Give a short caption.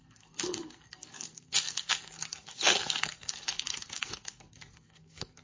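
A Pokémon TCG booster pack's foil wrapper being torn open and crinkled by hand.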